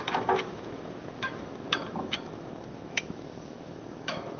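Metal grill tongs clicking and clinking against a gas grill's grate as potatoes and carrots are turned: a quick run of clicks at the start, scattered single ticks, and another short run near the end, over a faint steady hiss.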